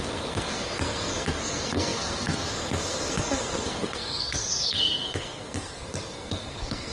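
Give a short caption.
Small axe knocking and chopping on wood.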